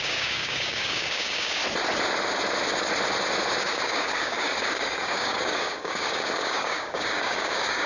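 Close-range automatic gunfire in an ambush: a dense, ragged crackle of overlapping shots breaks out sharply about two seconds in. It is heavily distorted on a small camcorder microphone. Before it, a rising rush of noise builds.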